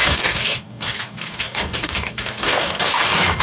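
Aluminium foil crinkling and crackling as it is spread over a cooking pot and crimped around the rim, in irregular spells with a short lull about half a second in.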